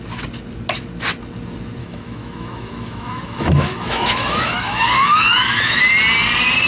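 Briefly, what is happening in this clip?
Blade 450 3D electric RC helicopter spooling up: after a few clicks.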